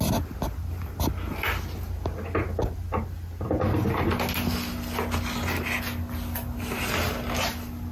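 Irregular knocks and clicks, then from about four seconds in a steady electrical hum from the ballast of a 100 W metal halide light fixture as the lamp strikes and starts warming up.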